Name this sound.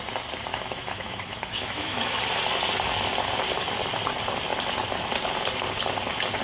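deep frying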